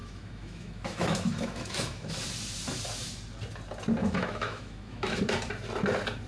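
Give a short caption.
Cardboard boxes being knocked, shoved and dragged about by a dog nosing through them: irregular thuds and rustles.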